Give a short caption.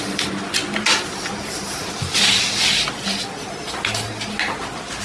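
A sheet of A4 paper being folded and creased by hand.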